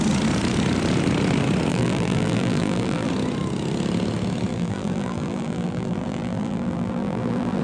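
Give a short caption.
A pack of yard karts with Predator 212 single-cylinder four-stroke engines racing, several engines buzzing together at high revs.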